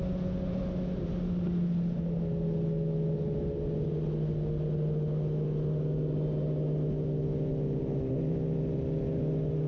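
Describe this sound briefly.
Motorcycle engine running at a steady cruise, its pitch nearly level.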